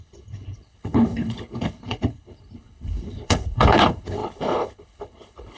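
Small metal clicks and rustles of hands working on a vintage battery cell tester to take off its lead, with two loud sharp clacks about halfway through as a steel adjustable wrench is handled on the wooden bench.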